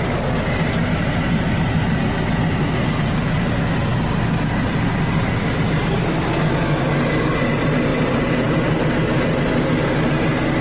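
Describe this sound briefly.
John Deere diesel engine of a 2010 John Deere 6430 tractor running steadily, heard from inside the cab.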